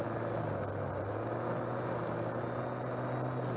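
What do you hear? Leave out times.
String trimmer (strimmer) running at high revs, its line cutting grass.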